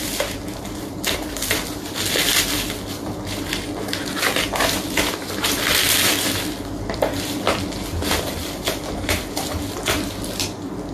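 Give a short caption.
Bubble-wrap packaging being unwrapped and handled by hand: irregular crinkling and crackling with scattered sharp clicks.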